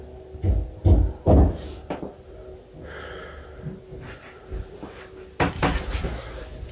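A few irregular soft low thumps, the loudest about a second in and another near the end, over a faint steady hum: footsteps and handling knocks from a hand-held camera being walked through rooms.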